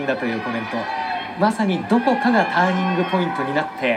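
A man speaking in Japanese: television sumo commentary.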